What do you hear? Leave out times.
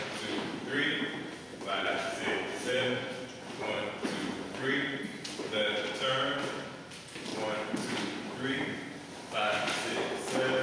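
A man's voice talking throughout, with thuds of dance steps on a wooden floor.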